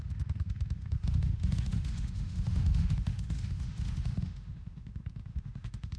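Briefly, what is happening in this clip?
Fireworks firing and bursting from right beneath the listener: dense strings of sharp pops and bangs over a continuous low rumble.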